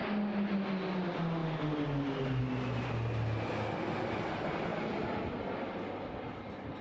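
A formation of Pilatus PC-9/A single-engine turboprop trainers flying past overhead. The steady propeller drone drops in pitch midway as the aircraft pass, then slowly grows quieter as they climb away.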